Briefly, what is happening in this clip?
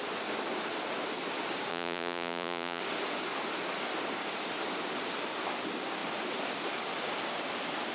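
Waterfall cascading over rocks and down into a narrow rock fissure: a steady, unbroken rush of falling and churning water.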